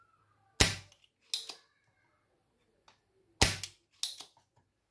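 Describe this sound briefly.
Sharp snaps and knocks from hand work on a motherboard during capacitor replacement.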